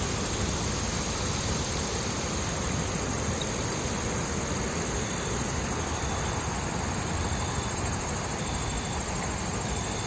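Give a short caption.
River water flowing steadily over rocks, a constant rushing hiss, with a high-pitched chorus of insects buzzing over it.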